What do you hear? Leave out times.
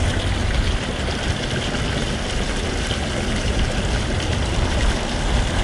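Shallow rocky creek running: a steady babble of water over stones, with a low gusty rumble underneath.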